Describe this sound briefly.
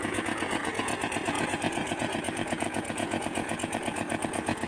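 Small single-cylinder diesel pumpset engine running steadily with a fast, even beat, driving a water pump.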